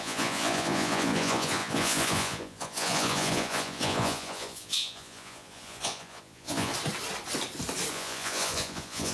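Cardboard shipping box being opened by hand: flaps scraping and rustling in several bursts with sharp crackles, and a quieter pause a little past halfway.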